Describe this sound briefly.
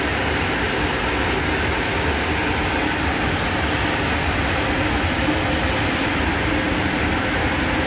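Automatic gantry car wash machine running steadily over a car: a constant loud mechanical whir with a faint low hum underneath.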